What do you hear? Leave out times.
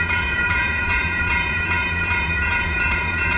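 Railroad crossing bell ringing steadily at the crossing signals.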